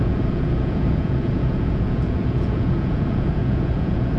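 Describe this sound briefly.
Steady in-flight noise on a Boeing 787-9 flight deck: an even rush of air over a low rumble, unchanging throughout.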